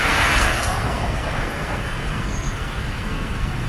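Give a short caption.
Steady low rumble of road traffic.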